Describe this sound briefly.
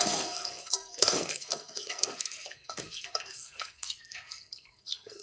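Metal spoon stirring and scooping through live baby crabs in a wet chili dressing in a stainless steel bowl: irregular clinks and scrapes of the spoon on the bowl, some leaving a brief metallic ring, mixed with wet sloshing of the sauce and shells.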